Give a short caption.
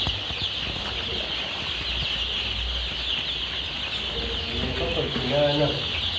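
A flock of Kienyeji chickens calling together: a dense, steady, high-pitched chorus of many overlapping calls, with a low rumble underneath.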